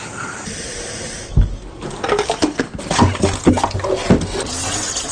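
Water running from a kitchen mixer tap into a plastic spray bottle for about two seconds, then a run of clicks and knocks as the bottle is handled.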